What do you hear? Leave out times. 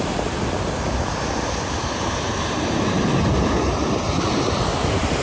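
Waves breaking and washing over rocks: steady surf noise with wind buffeting the microphone.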